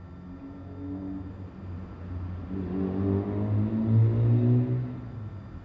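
A motor engine running and revving up, its pitch rising as it grows louder, loudest a little past the middle, then dying away.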